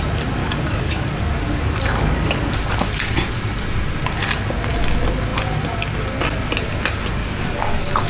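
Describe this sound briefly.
Close-miked biting and chewing of a cheesy macaroni pizza slice.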